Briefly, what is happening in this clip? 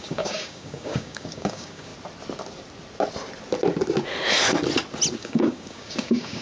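Jack Russell terrier licking ice cream out of a cardboard carton.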